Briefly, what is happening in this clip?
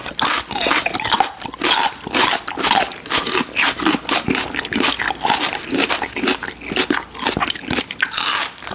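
Close-miked eating: repeated crisp crunching bites and chewing of raw celery and carrot sticks, full of quick crackles.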